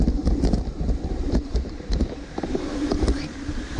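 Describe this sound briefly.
Mountain bike rolling over a rough dirt and rocky trail: a steady rumble with frequent rattles and knocks as the bike bounces over stones and roots, and wind buffeting the microphone.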